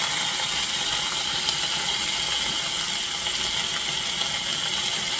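Steak searing in hot oil in a Le Creuset enameled cast-iron skillet, a steady sizzle.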